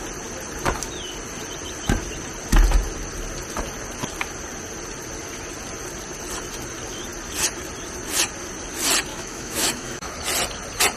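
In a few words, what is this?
knife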